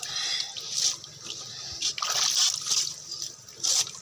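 Water splashing and dripping around a person wading chest-deep, moving his arms in the water while working at a bamboo slat fence. There are a few short splashes about a second apart.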